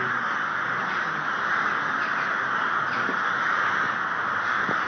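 A huge flock of crows calling all at once: a dense, unbroken din of cawing that holds at a steady level.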